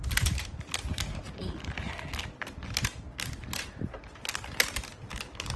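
Gloved hands unwrapping the white protective wrapping from a large plastic collectible figure's arm and hand: irregular crinkling with many light clicks.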